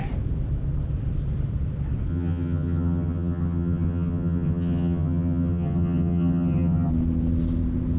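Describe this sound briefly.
A black-and-white cat purring close up, a steady low rumble, while it is stroked.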